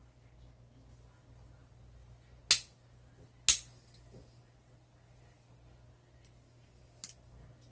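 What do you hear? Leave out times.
Stainless-steel lever nail clipper snipping through fingernails.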